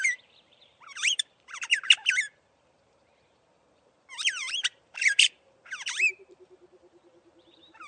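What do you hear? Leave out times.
Aplonis starling calling.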